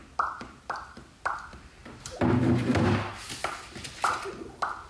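Lip pops made with the mouth, short and evenly spaced at about two a second, broken about two and a half seconds in by rustling and a thump as a laminated card and a plastic bag of props are handled.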